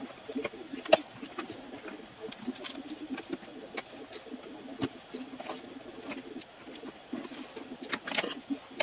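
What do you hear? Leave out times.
A small pointed tool and fingers prying an adhesive-backed aluminium faceplate off a portable radio: faint scraping and rubbing with scattered sharp clicks and ticks, a few of them louder.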